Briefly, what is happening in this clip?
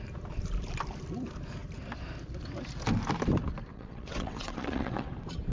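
Crabbing from a small aluminum boat on a trotline: a steady low rumble runs under scattered knocks and clatter as crabs are scooped with a dip net and dropped into a plastic tub.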